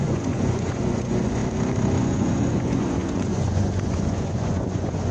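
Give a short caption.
Bajaj Pulsar 220's single-cylinder engine running under acceleration.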